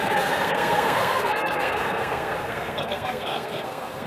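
Background noise of an indoor athletics arena during a race: a steady murmur of distant crowd voices and hall noise that slowly fades, with a few faint clicks.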